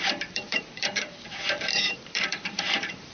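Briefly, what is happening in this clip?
Irregular metal clicks and ticks of needle-nose pliers turning the slotted axle nut inside a truck's rear hub.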